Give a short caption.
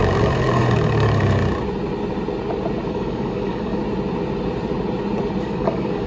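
Nutribullet centrifugal juicer's motor running with a steady hum.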